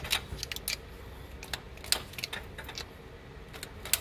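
Irregular sharp metal clicks and taps, a dozen or so, as a screwdriver pries and knocks against the rocker arms and camshaft in the open cylinder head of a Ram 1500's 4.7-litre V8, working a rocker arm free to get at the lash adjusters beneath it.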